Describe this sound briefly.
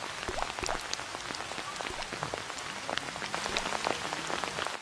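Dense pattering of small drops and splashes on a pond's water surface.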